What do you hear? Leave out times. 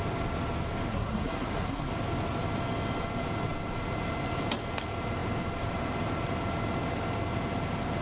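Fire pumper's engine running at high revs to drive its water pump during firefighting: a loud, steady drone with several constant whining tones over it.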